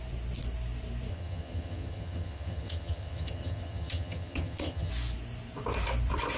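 Sharp clicks and ticks of a small plastic Play-Doh mould being handled and flexed as blue modelling dough is worked out of it, the loudest few coming about two and a half to four and a half seconds in. Softer rustling of the dough and plastic follows near the end.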